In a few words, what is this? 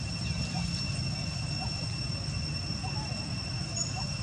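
monkey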